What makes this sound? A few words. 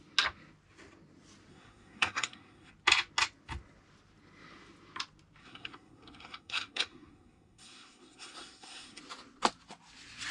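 power tool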